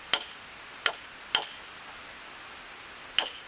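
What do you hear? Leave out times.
Wooden mallet striking a wood chisel as it cuts a joint notch into a timber beam.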